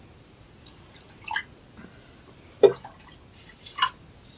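Iced coffee poured from a small stubby can into glasses: three short splashes and drips, about one and a half seconds in, just before three seconds (the loudest) and at four seconds.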